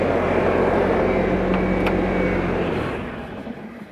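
Bobcat skid-steer loader's diesel engine running steadily, then shut off about three seconds in and dying away.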